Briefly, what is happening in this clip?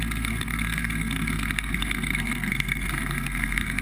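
BBV2+2 hovercraft's engine and fan running steadily under way, a loud drone.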